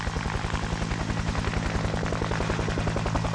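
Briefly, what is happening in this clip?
UH-1 Huey helicopter in flight, its two-bladed main rotor beating in a fast, steady pulse over a low, steady engine hum.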